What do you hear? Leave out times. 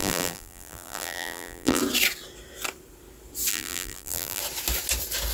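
Small cardstock swatch squares being gathered into a pile and slid across a wooden tabletop by hand: paper rustling and scraping in several short bursts with quiet gaps between.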